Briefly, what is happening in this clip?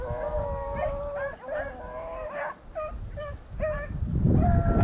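A pack of rabbit hounds baying and bawling on a running rabbit, several voices overlapping.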